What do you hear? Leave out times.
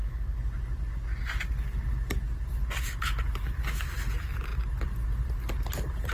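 Pages of a scrapbook paper pad being turned by hand.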